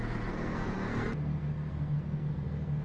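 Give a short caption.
Ferrari F12's naturally aspirated F140 V12 on a chassis dynamometer, a baseline power run on the original map.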